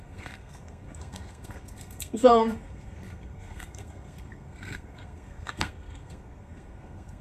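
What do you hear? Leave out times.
Eating sounds as salad is eaten with a fork: scattered small clicks and mouth noises over a steady low hum.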